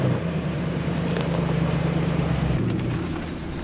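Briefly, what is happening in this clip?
Vehicle engines running during an off-road recovery pull of a mud-stuck SUV on a rope.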